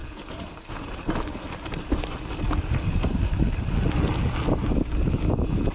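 Mountain bike ridden fast down a rough dirt trail: tyres on dirt and rock, with the bike rattling over bumps in many sharp knocks over a steady low rumble.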